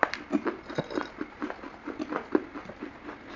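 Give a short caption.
Close-miked crunching and chewing of pieces of baked terracotta clay from a gullak pot.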